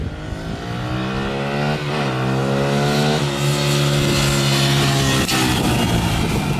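Small dirt bike engine running as the bike rides toward and past: the engine note climbs, drops suddenly about three seconds in, then holds steady and is loudest as the bike passes close by.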